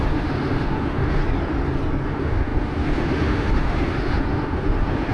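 Walking footsteps in soft beach sand, about two steps a second, over a low wind rumble on the microphone.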